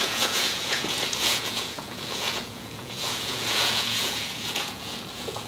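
Paper napkin rustling and rubbing as it is handled and wiped across the mouth, in several swells of noise, over a steady low hum.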